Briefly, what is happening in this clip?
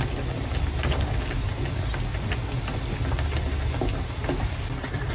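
Spicy red tteokbokki sauce simmering in a shallow pan, with many small bubbling pops, while a wooden spoon stirs the rice cakes and noodles and knocks lightly against the pan. A low steady hum runs underneath.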